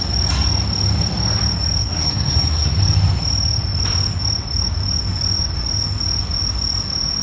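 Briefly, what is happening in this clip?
Night insects chirring in one continuous high-pitched trill, with a low rumble underneath that swells several times.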